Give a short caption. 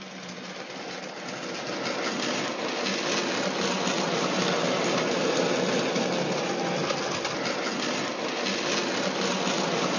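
N gauge model train running on the track: a small electric motor whirring with the wheels rattling over the rails.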